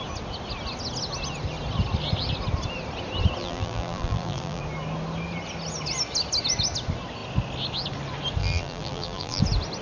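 Several songbirds chirping and singing, short high calls overlapping one another, busiest about six to seven seconds in.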